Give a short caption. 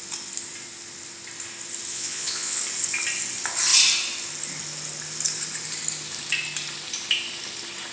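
Zucchini-and-vegetable fritter (mücver) batter sizzling as it deep-fries in a large pot of hot oil, a steady crackling hiss. Several sharp clinks of a metal spoon against the steel bowl and pot as more batter is spooned in.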